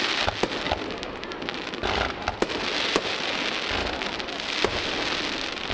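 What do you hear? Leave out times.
Aerial fireworks bursting: a dense, continuous crackle with repeated sharp bangs and a few deep thuds.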